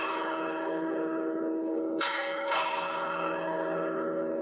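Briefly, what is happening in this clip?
The swinging bronze bells of a four-bell church peal, three baroque bells cast in 1788 and a small one from 1988, ringing together with overlapping tones. Strokes first come in pairs.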